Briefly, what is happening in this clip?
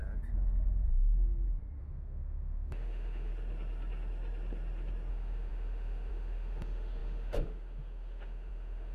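Car interior rumble of engine and road noise while driving.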